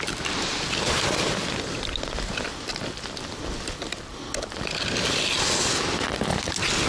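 Crinkling, crackling handling noise with scattered sharp clicks, from fishing line being worked up by hand through an ice hole while it is snagged on weed. The loudest clicks come about six seconds in.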